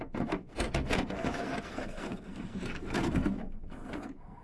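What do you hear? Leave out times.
Video cassette recorder loading a tape.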